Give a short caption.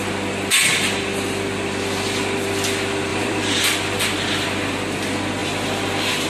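Galvanized steel angle bars for transmission towers clanking as they are handled and set down: about a dozen sharp, irregular metallic knocks over a steady low machine hum.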